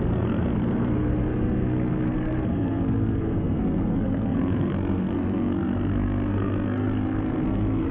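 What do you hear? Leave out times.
Motorcycle engine running under way, its pitch dropping and climbing again a few times with throttle and gear changes, over a steady rush of wind and road noise.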